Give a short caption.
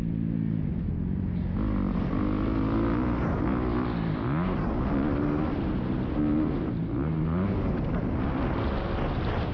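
Motocross bike engine heard from the rider's helmet, revving up and down over and over as it is ridden around a dirt track.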